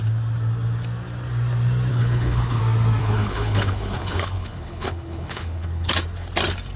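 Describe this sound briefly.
A metal garden hoe chopping into soil and weeds.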